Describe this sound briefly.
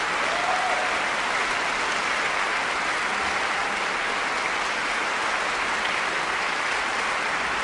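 Audience applauding, a dense, even clapping at a steady level.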